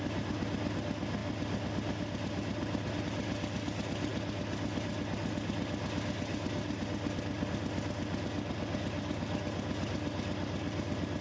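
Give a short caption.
GE AC4400CW diesel-electric locomotives' V16 diesel engines working hard under heavy load, a loud, steady engine note with a fast exhaust beat, heard close to the exhaust stack on the locomotive roof.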